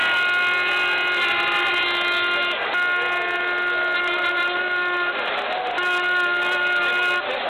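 Supporters' handheld horns blowing long, steady notes of about two to three seconds each, broken by short gaps, over general crowd noise.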